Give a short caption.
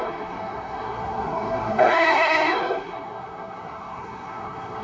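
NJ Transit ALP-45DP locomotive's Nathan K5LA five-chime air horn blowing a series of extremely loud long and short blasts for the road crossings, over the rumble of the approaching train.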